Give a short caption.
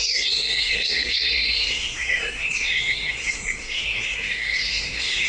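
Several small birds singing at once, a busy chorus of quick, high chirps and trills, over a faint low rumble.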